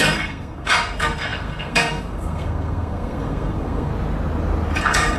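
Short clattering scrapes as a sliding glass door's frame is handled, four in the first two seconds and a longer cluster near the end, over a low steady hum.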